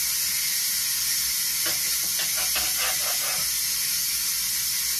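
Pressure cooker venting steam in a steady, loud hiss, the pressure being released from a finished batch of lima beans.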